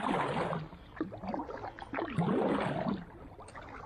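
Kayak paddle strokes: the blades dipping and pulling through the water in swishing washes about a second apart, with a couple of light knocks, easing off in the last second.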